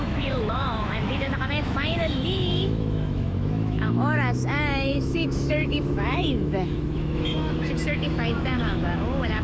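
Motorcycle engine running under way with road noise, picking up a little about two and a half seconds in and then holding a steady pitch, under a woman talking.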